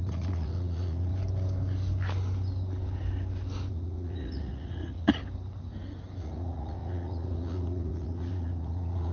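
A steady low engine hum, with light rustling and one sharp click about five seconds in.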